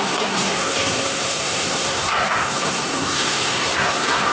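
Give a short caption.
Omas 12-head rotary syringe filling machine running.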